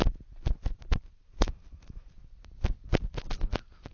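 Footsteps crunching on temple gravel close to a handheld phone's microphone: irregular sharp crunches, several a second, each with a low thump.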